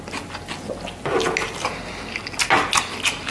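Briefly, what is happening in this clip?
Someone eating instant noodles close to the microphone: chewing.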